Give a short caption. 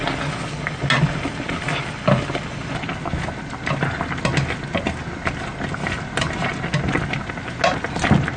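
Tteokbokki of rice cakes in soy broth and chili sauce sizzling and bubbling in a frying pan.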